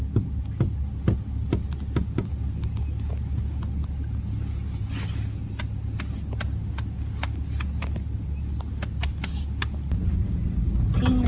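Car heard from inside the cabin, driving slowly over a rough, potholed road: a steady low rumble of engine and tyres, with frequent short knocks and rattles as it goes over bumps. The rumble changes a little about nine and a half seconds in.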